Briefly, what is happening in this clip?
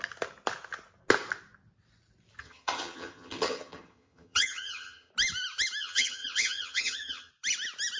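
Small plastic slime containers being handled and opened: sharp clicks and crackles.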